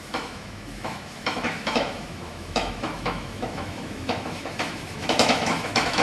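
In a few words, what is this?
pan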